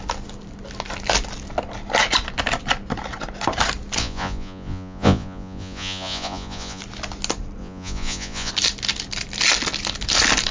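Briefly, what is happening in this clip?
Foil trading-card pack wrappers being crinkled and torn open by hand.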